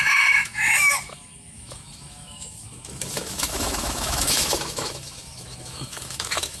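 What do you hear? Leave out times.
Rooster crowing.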